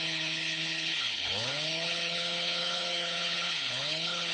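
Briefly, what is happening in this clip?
Husqvarna 395XP two-stroke chainsaw at full throttle, cutting through a sengon log.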